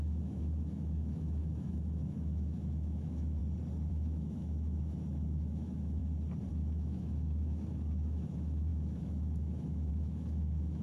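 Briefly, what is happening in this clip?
Steady low drone of a turboprop airliner's engines and propellers heard inside the cabin on final approach, landing gear down.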